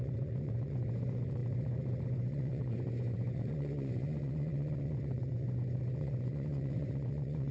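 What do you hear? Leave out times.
Dirt-track race car engine running steadily at low speed, heard loud from inside the cockpit.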